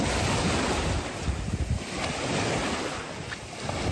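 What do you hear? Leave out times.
Small sea waves washing in and out on the shore.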